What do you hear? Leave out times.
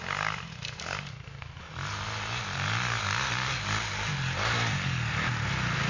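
Several dirt bikes riding past on a rutted track, engines revving up and falling away again as each one goes by, with louder and quieter stretches as they come and go.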